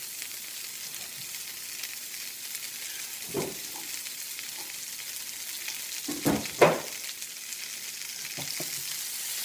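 Butter and gnocchi sizzling steadily in a hot nonstick pan on a gas burner as a fresh tablespoon of butter melts in to brown. A few knocks sound over the sizzle, the loudest two about six and a half seconds in.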